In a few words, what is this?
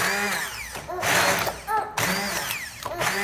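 immersion blender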